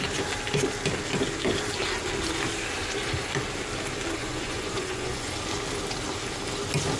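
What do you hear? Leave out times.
Fish cakes and onions stir-fried in sauce in a pan, stirred with a wooden spatula: a steady sizzle under a steady hum, with scattered knocks and scrapes of the spatula against the pan.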